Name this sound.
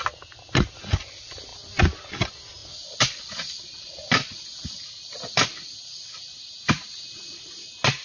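digging tool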